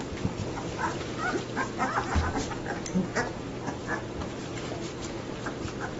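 Newborn Labrador puppies squeaking and whimpering in short, faint, high cries, busiest in the first half, with soft scuffling on the rug.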